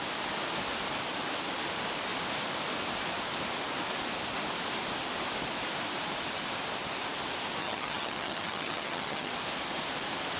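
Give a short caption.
Mountain river rushing through whitewater rapids over boulders: a loud, steady noise of churning water.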